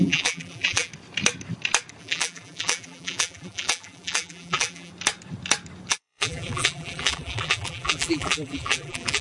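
Two wooden boards slapped together in a steady rhythm, about two slaps a second, kept in time so that each slap lands on the echo of the one before coming back off a building wall. After a short break near the middle, the slapping carries on at the same pace.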